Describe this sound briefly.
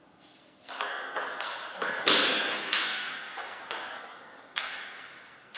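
Table tennis rally.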